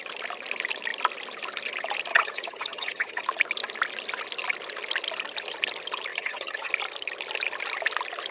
Soundscapes > Nature
Medium Stream Tiny Marbles
river, trickle, waterstream